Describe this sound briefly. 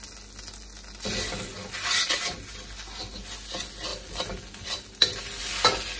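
Metal wok spatula scraping and clinking against an uncoated steel wok as fried rice noodles are scooped out.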